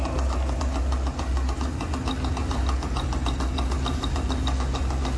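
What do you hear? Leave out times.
Live drumming on large barrel drums in a fast, even beat, over a deep, steady low rumble.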